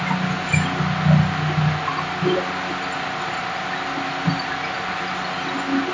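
A steady high-pitched whine, with faint taps of chalk writing on a blackboard.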